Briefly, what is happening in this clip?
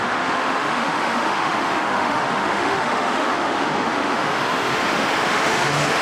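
Steady road traffic: lorries and cars driving round a motorway junction roundabout, with diesel truck engines running and tyre noise.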